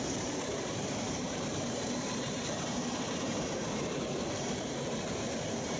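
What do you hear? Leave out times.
Freight train cars rolling past at close range: a steady rumble and clatter of steel wheels on the rails, with a steady high wheel squeal over it.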